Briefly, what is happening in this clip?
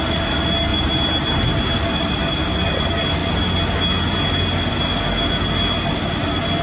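Running CNC machine tools.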